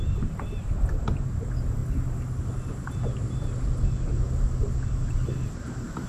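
Water slapping and knocking against the hull of a small boat, with a steady low hum from about a second in until near the end, and a few faint high chirps.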